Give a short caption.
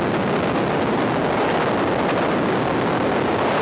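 Cabin noise of a 1956 de Havilland Beaver floatplane in cruising flight.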